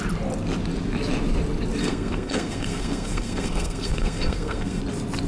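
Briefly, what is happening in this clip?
A person biting into and chewing a crisp, deep-fried breaded snack, with a few sharp crunches scattered through the chewing.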